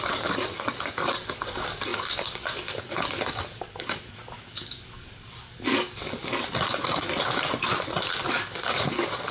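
Plastic snack bag of arare rice crackers crinkling as a hand rummages in it for crackers, with a brief lull about halfway through.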